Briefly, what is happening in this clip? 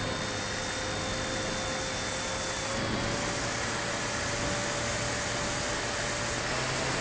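Radio-controlled model Spitfire's motor and propeller running in flight, one steady droning tone whose pitch dips and rises a little several times, under a constant rush of wind over the wing-mounted camera.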